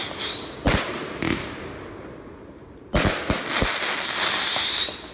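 Aerial fireworks bursting overhead. Sharp bangs come about half a second in, then a quick cluster of four or five bangs around two and a half seconds in. A long hiss of crackling stars follows, with a thin rising whistle near the end.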